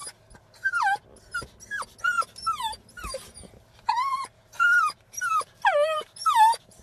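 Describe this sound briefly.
A dog whining and yelping in a rapid series of about a dozen short, high-pitched cries, each sliding down in pitch.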